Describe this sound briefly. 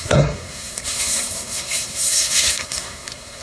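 Handling noise from a plastic-bodied butane torch lighter being turned over in the hands.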